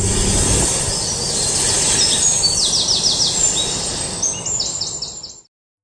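Outdoor nature ambience: a steady high hiss with two quick runs of short, high chirps, fading out near the end.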